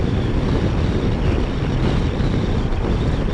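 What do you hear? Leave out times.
Steady wind rush over the microphone of a Honda NC750 motorcycle riding at highway speed (about 60–90 km/h), with the bike's engine and road noise blended in underneath.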